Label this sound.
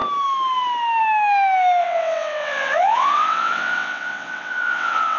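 fire engine siren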